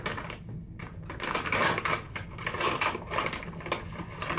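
A plastic snack bag being handled and torn open, crinkling and crackling in irregular bursts, busiest from about one and a half seconds in until just before the end.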